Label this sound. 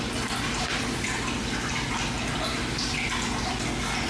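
rustling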